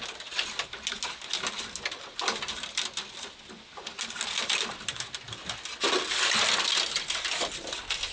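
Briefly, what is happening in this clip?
Thin split-bamboo strips rustling, clicking and scraping against each other as they are threaded through a basket frame by hand, in irregular bursts.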